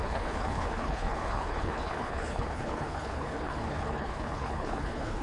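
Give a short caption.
Audi A1 Sportback petrol engine.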